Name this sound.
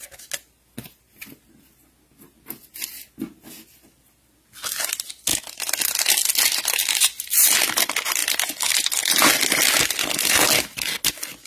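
card pack wrapper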